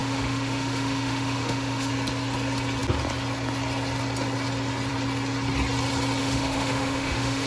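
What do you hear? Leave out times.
Potato and carrot strips sizzling in a frying pan over a steady fan hum from the cooktop or range hood, with a few light clicks of utensils.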